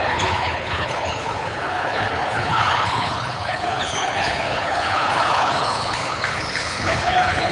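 Basketball gym sound: a crowd and players chattering, with a basketball bouncing on the hardwood floor, echoing in the hall.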